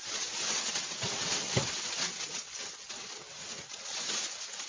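Plastic garment bags rustling and crinkling irregularly as they are handled, with a short thump just under two seconds in.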